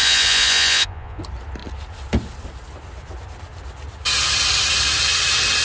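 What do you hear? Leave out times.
Drill spinning a rubber valve stem against the truck's body panel, used as an eraser wheel to rub off leftover adhesive residue.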